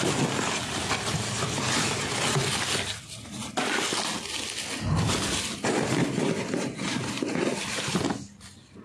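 Bubble wrap and cardboard packaging rustling and crinkling as a parcel is unpacked by hand, in stretches with short pauses, then stopping near the end.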